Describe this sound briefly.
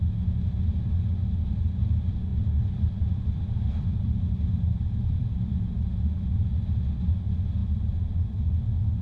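Car driving along a paved highway, heard from inside the cabin: a steady low rumble of road and engine noise.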